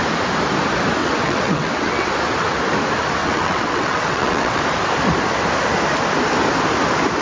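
Steady, continuous rush of surf breaking along a sandy beach.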